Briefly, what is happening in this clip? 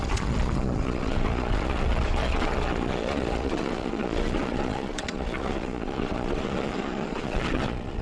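Mountain bike ridden fast down a rocky dirt trail, heard from a GoPro: tyre rumble over stones and roots with constant rattling and irregular knocks from the bike.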